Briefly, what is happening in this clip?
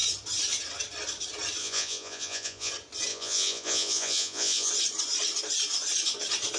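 A utensil stirring and scraping quickly and steadily around a non-stick kadai, working milk that has been cooked down to a thick, crumbly khoya just starting to turn golden for kalakand.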